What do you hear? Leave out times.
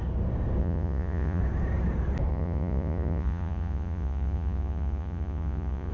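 Semi truck driving, heard from inside the cab: steady engine and road rumble.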